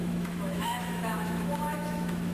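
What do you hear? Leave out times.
A loud, steady low hum runs unbroken throughout, with people's voices talking over it at several points.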